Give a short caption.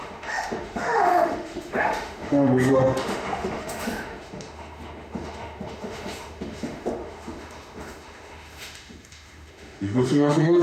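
A litter of 3.5-week-old puppies lapping and slurping mush from feeding pans, with small whimpers and yips among them.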